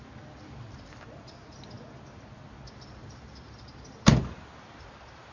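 A classic car's door shutting once, a single solid thunk about four and a half seconds in.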